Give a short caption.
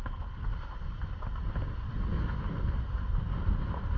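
Jeep driving slowly over a rough dirt road: a steady low rumble of engine and tyres, with wind buffeting the outside-mounted microphone and scattered knocks and rattles over the bumps.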